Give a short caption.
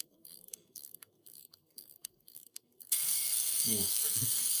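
A Raketa mechanical alarm wristwatch being hand-wound at its crown, a run of small ratchet clicks.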